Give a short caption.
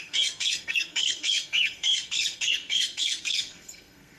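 Rose-ringed (Indian ringneck) parakeets squawking: two short bouts of high calls.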